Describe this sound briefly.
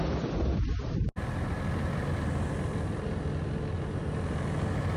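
Diesel tractor engines running in a string of short clips, broken by abrupt cuts. First comes a steady engine note from a tractor holding up a tipping trailer. Later the engine sound is louder and mixed with a rushing noise as a JCB Fastrac drives through standing water.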